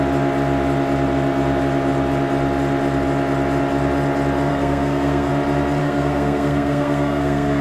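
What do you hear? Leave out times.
Motorboat engine running hard at a steady high speed, one even pitch with a pulsing low rumble.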